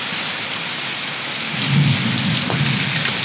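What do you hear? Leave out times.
Heavy rain pouring steadily in a storm.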